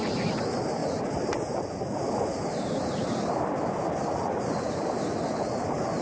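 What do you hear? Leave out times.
Muddy flash-flood water rushing down a wadi in full spate, a steady unbroken rush.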